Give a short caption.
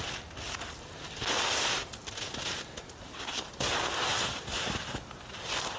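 Footsteps crunching through snow, mixed with dry dead spruce twigs cracking and rustling as they are broken off and carried.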